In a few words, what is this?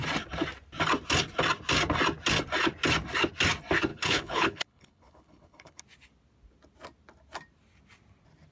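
hand tool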